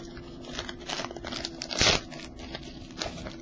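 Foil wrapper of a Fleer Ultra basketball card pack being torn open and crinkled by hand, in irregular crackles with the loudest burst about one and a half seconds in.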